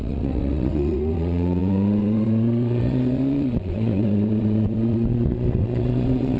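Police Kawasaki motorcycle's engine accelerating, its pitch rising for about four seconds, dipping briefly at a gear change, then running steady at cruising speed, with wind rushing over the handlebar-mounted microphone.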